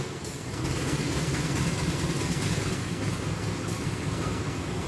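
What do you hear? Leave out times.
Steady low hum of a stopped train's diesel engine.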